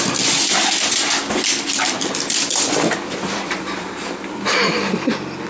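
A quick run of footsteps and knocks across a tiled floor, then a small dog gives about three short whimpers.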